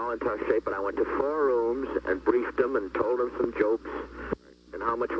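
Speech only: a man talking over a telephone line in an old tape recording, with a short pause about four and a half seconds in.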